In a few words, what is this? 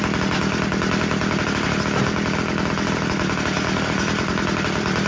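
string trimmer engine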